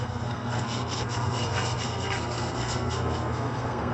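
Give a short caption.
Hand scrubbing the outside of a green glass 7-Up bottle with sand and soap: quick, gritty rubbing strokes in a rapid run, over a steady low hum.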